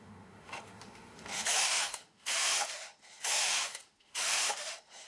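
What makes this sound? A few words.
knitting machine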